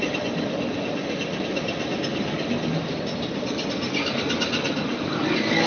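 A steady low rumble of urban background noise, of the traffic or machinery kind. It swells briefly near the end.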